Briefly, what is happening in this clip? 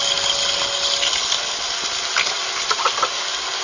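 Pork meatballs shallow-frying in hot oil in a pan: steady sizzling with scattered sharp pops of spattering oil.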